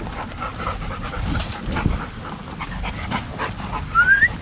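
Dogs panting close by, with a short rising whine about four and a half seconds in and a couple of dull bumps about one and a half seconds in.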